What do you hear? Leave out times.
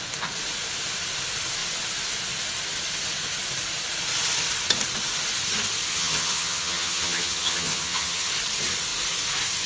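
Chicken, egg and vegetables sizzling in a hot metal wok, stirred with a spatula that now and then clicks and scrapes against the pan.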